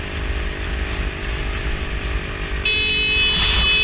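Motorcycle engine running under the rumble of riding wind. About three seconds in, a loud high-pitched squeal starts and holds.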